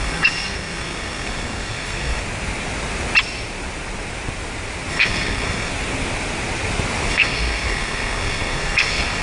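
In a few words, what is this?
woodpecker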